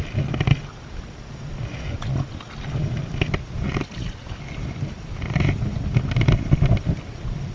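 Stand-up paddleboard paddle strokes in calm lake water: a splash and dripping with each stroke, in clusters every couple of seconds, over a low rumble.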